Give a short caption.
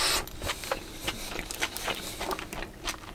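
Close chewing and crunching of a mouthful of pork steak with crisp fried garlic chips, onion and shredded cabbage.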